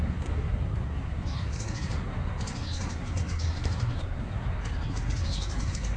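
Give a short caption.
Close-up eating sounds: chewing and a metal spoon working in a bowl, with scattered bird chirps in the background.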